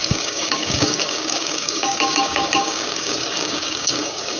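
Wooden spoon stirring potatoes and kale in an aluminium pot over a steady light sizzle from the cooking food. About two seconds in, a quick run of sharp clicks with a short metallic ring as the spoon knocks the pot, and one more click near the end.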